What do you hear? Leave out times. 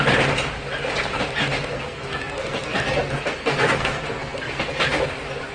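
Inside a JR 115 series electric multiple unit motor car (MoHa 115-362) running into a station: wheels clicking and knocking irregularly over rail joints and points, over a steady low hum.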